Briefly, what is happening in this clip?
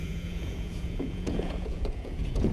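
Handling noise in a small aluminium boat.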